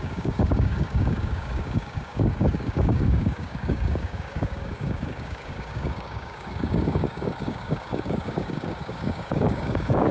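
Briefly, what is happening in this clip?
Hino Profia truck's diesel engine idling steadily, with gusts of wind buffeting the microphone.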